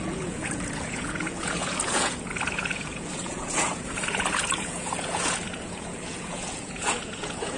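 Shallow pond water splashing and sloshing as a bamboo polo fish trap is plunged down into it and dragged through it, with about five separate sharp splashes spread over a few seconds.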